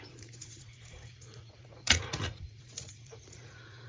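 Small clicks and taps of crafting tools and paper being handled on a desk, with one louder sharp knock about two seconds in, like a hard tool being set down.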